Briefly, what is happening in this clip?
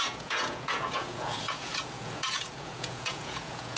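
Corn kernels and garlic sizzling steadily on a Blackstone steel flat-top griddle, with a metal spatula scraping and clacking against the griddle in bursts as the corn is mixed and pushed around. In the pauses between bursts only the sizzling is left.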